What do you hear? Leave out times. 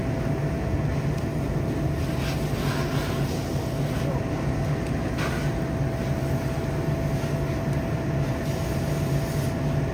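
Fire engine's diesel engine running steadily at a raised idle to drive its hose pump: a steady low drone with a faint whine.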